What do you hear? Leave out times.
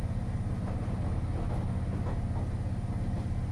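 Running sound inside a KiHa 48 500-series diesel railcar: the diesel engine drones steadily under the floor together with rumble from the track.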